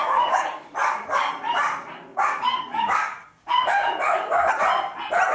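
Many puppies barking and yipping together in a dense, near-continuous chorus, broken once about three and a half seconds in.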